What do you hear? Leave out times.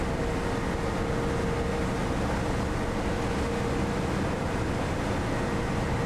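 Dive boat under way at sea: a loud, steady engine drone with a held hum over the rush of the wake.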